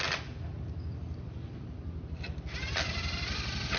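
Cordless drill-driver with a socket running cover bolts into a motorcycle engine's aluminium side cover. There is a brief whine of the motor about three seconds in, and sharp clatters as the bolts seat, once just after the start and again near the end.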